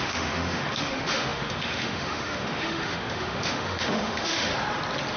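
Wet eating sounds: fingers squishing and mixing rice with pork curry and greens on steel plates, with chewing and lip smacks coming as scattered small clicks, one louder about four seconds in.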